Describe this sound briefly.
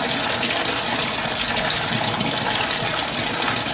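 Steady running and splashing water from a small stone statue fountain.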